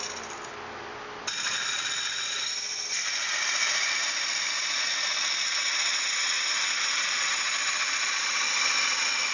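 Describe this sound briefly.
Lathe cutting tool taking roughing cuts on a spinning sumac blank, shaping it into a sphere: a steady, hissy scraping of wood being cut.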